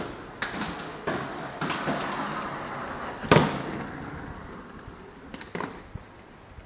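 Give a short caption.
Inline skate wheels rolling over concrete with a rushing sound, broken by a series of sharp clacks as the skates strike the ground.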